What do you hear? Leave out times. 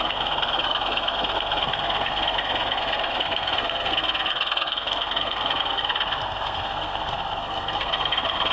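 OO gauge model train running on its track, heard from the camera wagon riding on it: a steady whirring rattle of the small electric motor and wheels on the rails.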